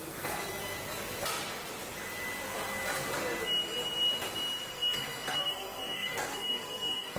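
Factory noise of a car body-shop robot line: industrial robot arms and machinery running, with soft hisses about once a second. A steady high-pitched tone, like a machine beep, joins about halfway through and keeps going.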